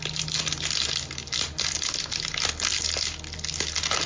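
Wrapper of a cinnamon leaf essential oil wax melt being opened by hand: rapid, irregular crinkling and tearing.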